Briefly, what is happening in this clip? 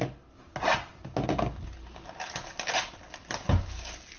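Cardboard trading-card box and its foil Panini Prizm basketball packs being handled: irregular bursts of crinkling and tearing with short pauses between them.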